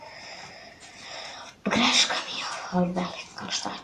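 A girl's soft whispering and breathy vocal sounds. A louder hissy breath comes about two seconds in, and a short voiced sound follows about a second later.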